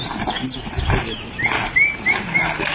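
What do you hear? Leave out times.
Birds calling in the surrounding trees.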